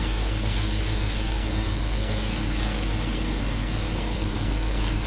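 Modaks deep-frying in hot oil in an iron kadhai on a low flame: a steady sizzle of bubbling oil.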